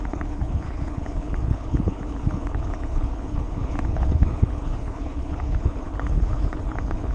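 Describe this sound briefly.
Wind rushing over the microphone while cycling, with a steady low rumble of bicycle tyres rolling on a tarmac path and a few faint clicks.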